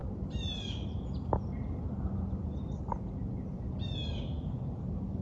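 A bird calls twice, a short call about three and a half seconds apart, over steady outdoor background hiss, with two small clicks in between.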